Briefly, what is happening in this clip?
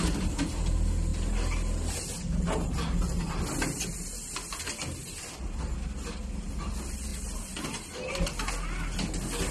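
Automatic sleeve-placket sewing machines with Brother 7300 sewing heads running in cycles.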